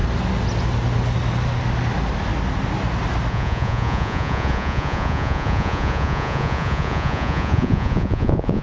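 Sightseeing bus engine running with a steady low hum under road and traffic noise, heard from the open top deck. Near the end, wind buffets the microphone.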